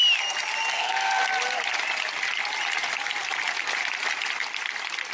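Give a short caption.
Concert audience applauding steadily, with scattered voices calling out and a few high whistles.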